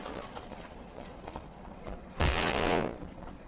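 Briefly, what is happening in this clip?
Two loud gunshots.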